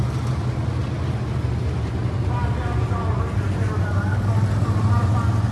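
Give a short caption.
Dirt-track open-wheel modified race car engine running loud and steady as the car circles the oval.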